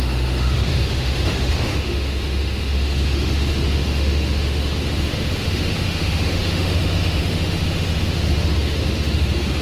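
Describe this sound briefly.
Scania bus's diesel engine pulling steadily under way, heard from inside the passenger saloon with road rumble.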